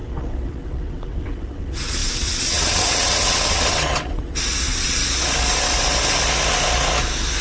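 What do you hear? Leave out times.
Gravity-feed airbrush spraying paint in two hisses.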